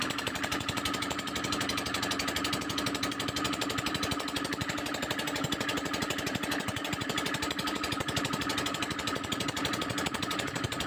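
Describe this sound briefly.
Single-cylinder diesel engine of a wooden river boat running steadily under way, close by, with a fast even knock over a steady hum.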